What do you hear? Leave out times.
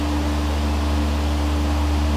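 A steady low electrical or mechanical hum with a faint higher tone held over it, above a background hiss.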